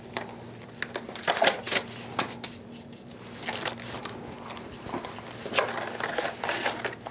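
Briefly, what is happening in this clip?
Unboxing handling noise: a cardboard box opened and its paper inserts, booklets and plastic bags rustling and crinkling, with scattered taps and knocks as items are set down on a wooden tabletop. A faint steady hum runs underneath.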